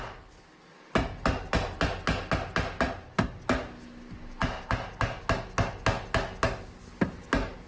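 Rubber mallet tapping a TRD supercharger's housing, a steady run of light, sharp taps about three or four a second with a brief pause about half a second in. The housing is being knocked evenly down over its locating dowels and studs to seat it on the supercharger case.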